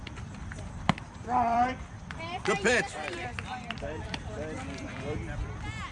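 Raised voices calling out at a youth baseball game, with two loud high-pitched shouts about one and a half and two and a half seconds in. A single sharp crack comes a little over half a second in, before the shouts.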